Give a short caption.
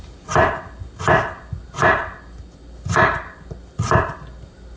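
Chef's knife slicing chayote (chocho) thin on a wooden cutting board.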